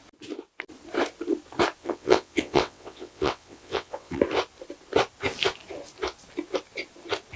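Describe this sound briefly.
Close-miked chewing of a tart slice, with crisp pastry crust crunching in quick, even strokes.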